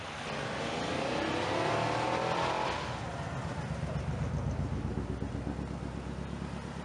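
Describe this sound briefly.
Classic American car doing a burnout.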